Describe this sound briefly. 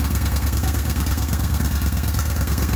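A 2013 Victory Judge's 106-cubic-inch V-twin, fitted with a Graffeo Powerhouse exhaust and Lloyd'z 505 cams, idling steadily with a deep, even exhaust pulse.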